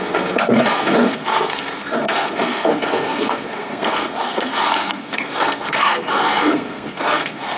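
Hand carving tool scraping and cutting into the wood of a wooden clog, in a series of short, irregular scraping strokes.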